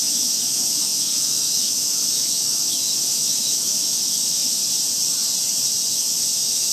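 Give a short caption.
Steady insect chorus: a continuous high-pitched drone that does not change, with faint scattered sounds beneath it late on.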